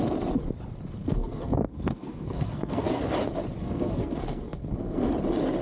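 Snowboard sliding and carving on snow, its edges scraping, with wind rushing over the microphone; a few sharp knocks from bumps about one and a half seconds in.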